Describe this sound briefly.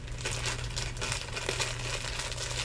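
Tight packaging wrap being crinkled and torn open by hand, an irregular crackling as it resists opening.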